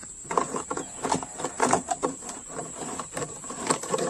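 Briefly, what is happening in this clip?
A short stiff broom sweeping and scraping cow dung across a dirt floor into a pan, in irregular strokes.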